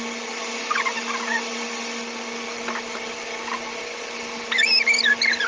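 High, quick chirping calls: a short run about half a second in, a few faint single chirps, and a louder run of warbling chirps near the end, over a steady low hum.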